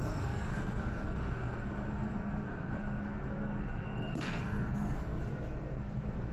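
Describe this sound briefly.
MTR M-train running with a steady rumble and motor hum as it slows to a stop at a platform.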